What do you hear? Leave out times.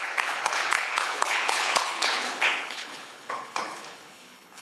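Footsteps on a wooden stage floor.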